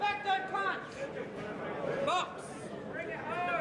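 Men's raised voices calling out at ringside during an amateur boxing bout, with phrases rising and falling and sometimes overlapping.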